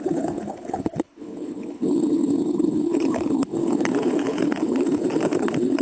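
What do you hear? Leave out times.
Muffled underwater noise picked up by a submerged camera: a steady low rumble with gurgling water.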